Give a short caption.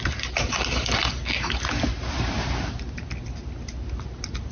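A cat chewing small dry treats (Churu Bits) close by.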